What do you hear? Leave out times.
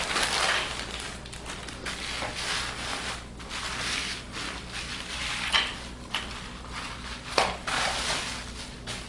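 Hands handling a laptop and tools on a tabletop: repeated rustling and scraping strokes with a few sharp clicks.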